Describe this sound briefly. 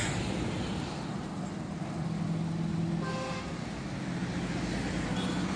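Road traffic passing close by.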